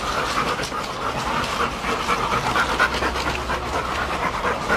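Labrador retrievers panting steadily and rapidly.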